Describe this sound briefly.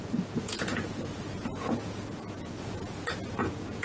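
Hand ratchet clicking in short irregular spells as bolts on a two-stroke scooter engine are tightened.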